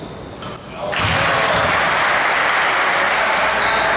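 Basketball game in an arena: short high sneaker squeaks on the court in the first second, then loud crowd noise that rises about a second in and holds.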